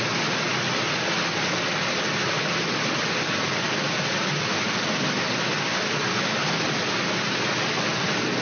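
Steady rushing hiss of flowing water in a pool, even and unbroken.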